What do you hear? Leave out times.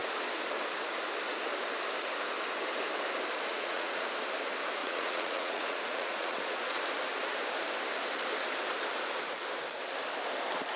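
Whitewater of a fast, rough-and-tumble mountain river rushing steadily over boulders in rapids and pocket water, loud and close.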